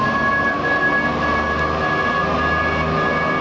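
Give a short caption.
SANY reach stacker working a shipping container.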